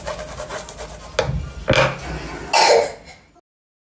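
Soft rubbing of a pastry brush spreading oil over a thin brick pastry sheet on a wooden cutting board, then a knock about two seconds in and a short scraping rustle. The sound then cuts off to silence.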